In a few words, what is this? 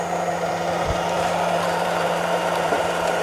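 stepper motor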